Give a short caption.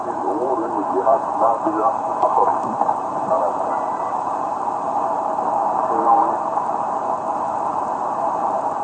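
Ham radio receiver on 40-metre lower sideband being tuned up the band.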